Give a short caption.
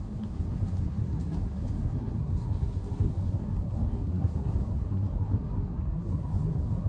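Car driving along a narrow winding paved road, heard from inside the cabin: a steady low rumble of engine and tyres.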